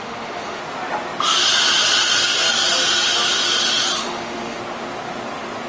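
Miyano TSV-35 CNC drill and tap center running with a steady hum. About a second in, a loud high hiss starts abruptly and cuts off sharply about three seconds later.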